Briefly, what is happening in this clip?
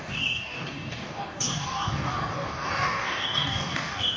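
Volleyball rally on an indoor hardwood court: sharp slaps of hands and arms on the ball.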